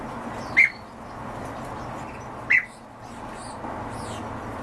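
Captive birds calling: two short, loud calls about two seconds apart, with fainter high chirps and a brief falling whistle, over a steady background noise.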